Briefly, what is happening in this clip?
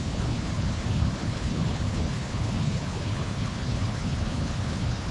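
A waterfall: water falling close by in a steady, unbroken rush.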